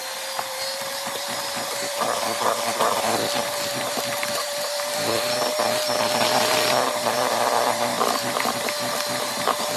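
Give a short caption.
Electric hand mixer running steadily, its beaters whirring through cake batter in a large plastic bowl with one steady whine.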